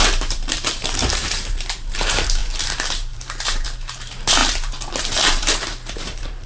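Foil trading-card pack wrappers crinkling and rustling as hands open and handle the packs, in uneven rustles with a short lull near the end.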